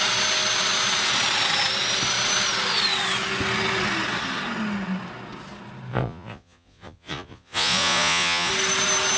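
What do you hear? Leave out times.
Festool Domino joiner running with its dust extractor, plunge-cutting mortises into pine. The motor note dips briefly with each plunge.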